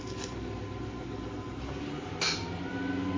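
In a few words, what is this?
boat engine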